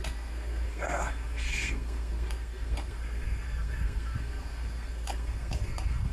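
Lock picks working inside the Devil's Tower custom challenge lock: scattered light clicks of the tools against pins and tension wrench, with two short scraping sounds about a second and one and a half seconds in.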